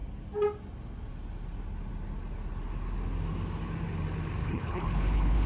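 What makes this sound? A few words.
bus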